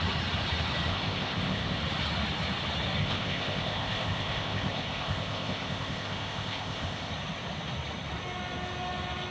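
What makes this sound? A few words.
freight train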